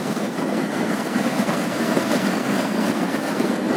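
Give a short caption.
River in flash flood: muddy floodwater churning in big standing waves, a loud, steady, unbroken rushing noise.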